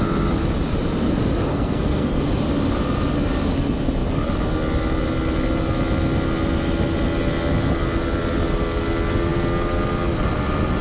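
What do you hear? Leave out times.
Yamaha R15 V4's 155 cc single-cylinder engine running at high revs at highway speed, its pitch climbing slowly and stepping down several times, over heavy wind and road noise.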